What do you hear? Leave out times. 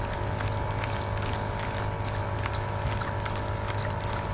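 A small boat's motor humming steadily, with scattered light clicks over it.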